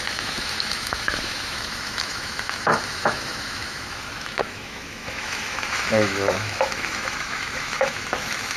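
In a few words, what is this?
frying food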